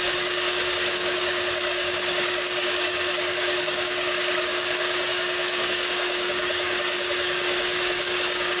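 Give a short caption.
Power drill running steadily at one pitch as its bit grinds a hole into a glass bottle, with a stream of water from a hose nozzle splashing onto the cut to keep it cool.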